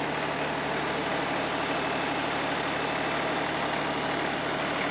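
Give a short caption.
Wood-Mizer LT50 Wide portable sawmill's engine starting up and running steadily.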